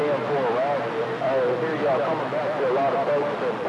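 Radio receiver static with a weak, unintelligible voice from a distant station wavering through the noise.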